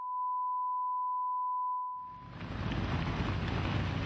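Steady 1 kHz line-up test tone under colour bars, fading out about two seconds in. It gives way to loud, steady outdoor noise with a strong low rumble.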